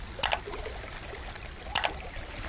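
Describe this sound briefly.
A small shallow stream trickling steadily.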